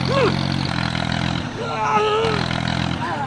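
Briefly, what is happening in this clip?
An engine starts with a low rumble.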